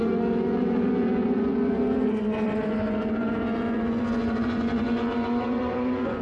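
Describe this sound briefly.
Several historic 1960s–70s sports-prototype and GT racing cars accelerating away, loud engine notes from overlapping cars climbing in pitch and dropping back at each upshift, one car after another.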